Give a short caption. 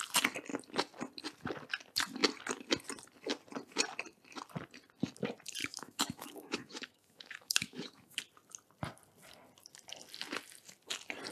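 Close-miked chewing and crunching of crispy fried chicken and burger, a steady run of wet chews and sharp crackles.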